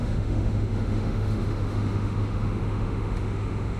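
Scania K360iB coach's rear-mounted diesel engine running steadily as the bus pulls away at low speed, with a deep hum.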